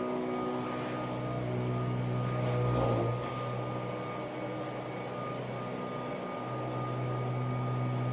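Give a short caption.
1979 Kirby Tradition upright vacuum cleaner running steadily as it is pushed back and forth over carpet, its motor hum rising and falling slightly in level.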